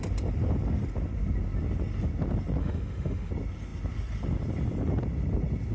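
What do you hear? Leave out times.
Diesel freight train passing.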